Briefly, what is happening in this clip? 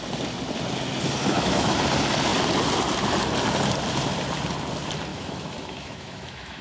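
A Ford Ranger pickup's 2.2 TDCi four-cylinder diesel and its tyres on a dirt-and-gravel track as it drives past.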